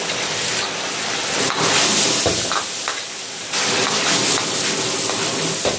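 Thick braising sauce bubbling and sizzling hard in a wok over a high gas flame as it reduces down around chicken and potatoes, with a few short knocks against the wok as it is stirred.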